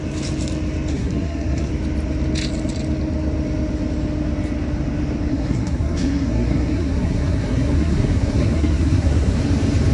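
A train approaching along the track, its low rumble and steady hum growing steadily louder as it nears.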